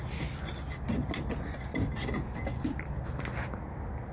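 A few light clicks and taps of the metal breaker-panel cover being pressed and shifted by hand around the new main breaker, the sharpest about two seconds in.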